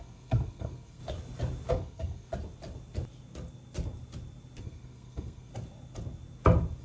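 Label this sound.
water tap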